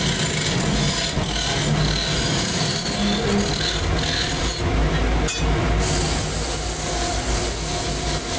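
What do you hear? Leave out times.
Belt-driven wood lathe turning a wooden disc while a hand-held hooked cutting tool scrapes into the spinning wood, a rasping scrape that swells and eases in strokes over the lathe's steady low hum.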